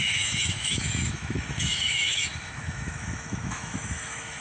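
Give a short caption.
Outdoor vehicle or machinery noise.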